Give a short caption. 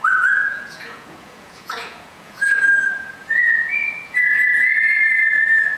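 Pet parrot whistling.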